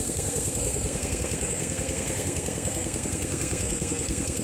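An engine running steadily at an even, idling pace with a rapid regular beat, and a steady high-pitched whine above it.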